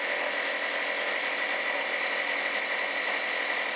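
Black & Decker portable power unit's built-in 12-volt air compressor running steadily, building air pressure toward about 120 psi. It is a loud, even buzz with a prominent high whine.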